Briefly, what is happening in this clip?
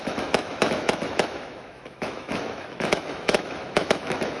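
Fireworks going off: rapid sharp bangs and crackling bursts from aerial shells, coming in clusters with short lulls between.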